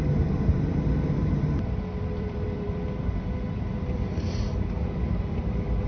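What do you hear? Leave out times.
Boeing 737-900 cabin noise while taxiing, its CFM56-7B engines at idle.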